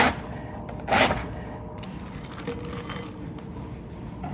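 Large kitchen knife slicing through a red cabbage onto a wooden cutting board: two sharp cuts about a second apart, then the slicing stops.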